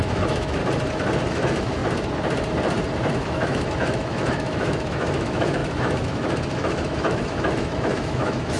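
Railway transporter carrying a horizontal Soyuz rocket rolling along the track: a steady rumble with regular clicking of wheels and running gear. A brief hiss comes in about eight and a half seconds in.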